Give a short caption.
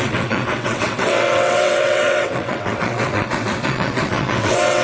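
2-8-0 Consolidation steam locomotive No. 40 approaching at speed under load. It opens with one long chime-whistle blast.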